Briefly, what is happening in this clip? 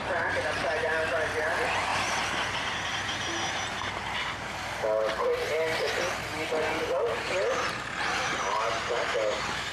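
Electric 1/8-scale RC buggy motors whining as the cars race, the pitch rising and falling again and again as they accelerate and brake, over a steady bed of track noise.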